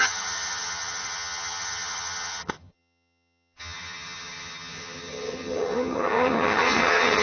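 Distorted, reversed audio recording: static hiss, a single click, about a second of dead silence, then hiss again. From about five seconds in, the clip replays reversed with its pitch raised, and a garbled, warbling voice-like sound builds over the hiss.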